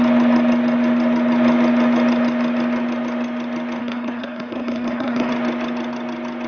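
Metal-working engine lathe running steadily as it turns a wooden handle between centres: a steady machine hum with a fast, even ticking from the drive.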